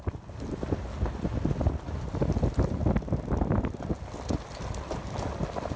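Wind buffeting the microphone over the low rumble and irregular knocks of a Toyota 4Runner driving on a rough gravel road. A louder rush of wind stops abruptly at the very start.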